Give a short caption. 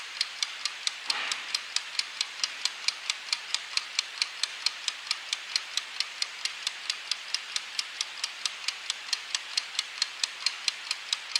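Mechanical wind-up kitchen timer ticking: faint, light, rapid and perfectly even clockwork ticks.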